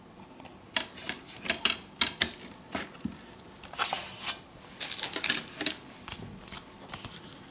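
Plastic CD jewel case being handled as a disc goes back in: a quick run of sharp clicks and snaps, then rustling handling noise of the case and a paper booklet over the last few seconds.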